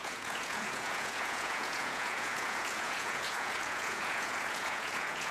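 Audience applauding, starting all at once and beginning to die down near the end.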